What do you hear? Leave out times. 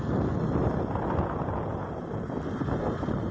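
Wind buffeting the microphone over the engine and road noise of a moving vehicle, loud and unsteady.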